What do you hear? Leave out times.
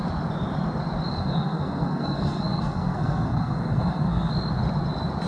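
Crickets calling: a steady, high, pulsing trill over a low rumble.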